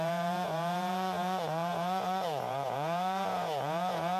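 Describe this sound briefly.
Two-stroke chainsaw cutting through a thick tree trunk, its engine pitch dipping again and again under load.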